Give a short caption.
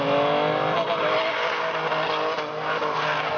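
A Toyota Land Cruiser SUV's engine is held at high revs while the truck spins donuts, its tyres squealing and skidding on asphalt. The engine note wavers up and down.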